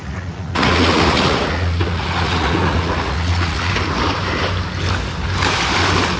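Small sea waves washing up on a sandy beach at the shoreline, with wind rumbling on the microphone.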